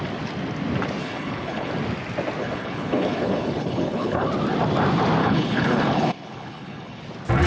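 Strong wind of about 25 mph buffeting the microphone: a steady rush that builds, cuts out abruptly about six seconds in, then comes back as a much louder gust just before the end.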